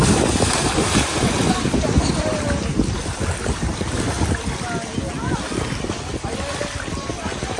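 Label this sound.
wind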